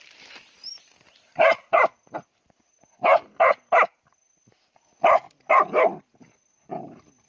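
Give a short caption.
A dog with its head down a burrow gives short, hard huffs into the hole.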